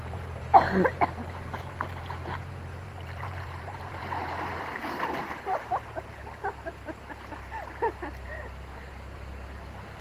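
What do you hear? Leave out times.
Water sloshing and splashing as people swim and wade through a river.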